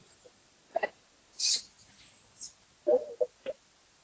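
A short spoken syllable at the start, then near quiet broken by a few faint vocal sounds: a brief hiss like a breath and a few murmured syllables near the end.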